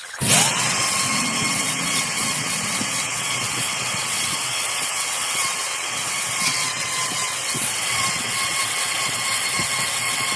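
Electric micromotor carving handpiece running at high speed, a steady high-pitched whine as its burr cuts into hard nu hương burl wood. It comes in abruptly less than half a second in, its pitch rising for a moment before it settles.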